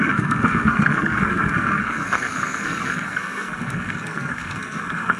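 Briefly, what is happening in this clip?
Underwater ambience from a diver's camera.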